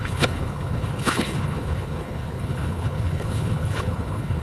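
Sidearm throw of a Lone Star Harpoon golf disc: a sharp snap about half a second in, then a short swish about a second later, over a steady low drone.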